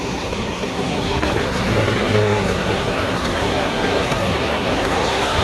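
Handheld propane torch burning with a steady hiss. Its flame is on rusted steel fender-flare brackets, heating them to break the rust's hold.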